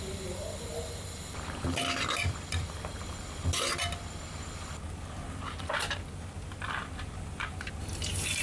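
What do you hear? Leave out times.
A metal spoon and ladle stirring and scooping thin gravy in a steel pan: liquid sloshing, with a handful of sharp clinks that ring briefly off the pan.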